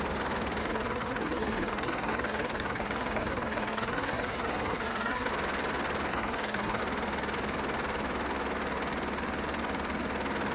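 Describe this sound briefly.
Rescue helicopter hovering close by during a winch rescue: loud, steady rotor and engine noise with a low, fast throb from the blades.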